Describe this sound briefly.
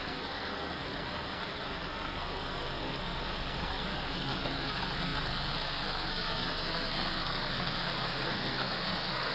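Garden pond waterfall running steadily: a constant splashing of falling water.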